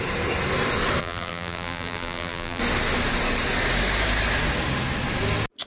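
Steady motor vehicle noise: an engine running close by, with a low rumble under a wide hiss of road noise. It cuts off suddenly near the end.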